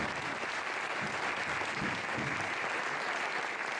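Audience applauding: a steady round of clapping from a seated crowd.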